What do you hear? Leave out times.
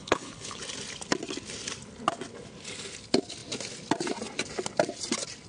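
Seeraga samba rice going into a large pot of boiling biryani masala water and being stirred in with a metal ladle, with irregular clinks and scrapes against the pot over a steady hiss.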